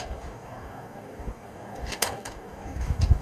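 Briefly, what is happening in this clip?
Plastic clicks and knocks of a modular switch and socket being pressed into a plastic switch-board faceplate, with dull bumps of hands handling the plate. The clicks come irregularly, a dozen or so.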